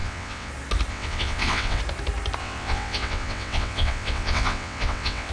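Typing on a computer keyboard: irregular key clicks that start about half a second in, over a low steady hum.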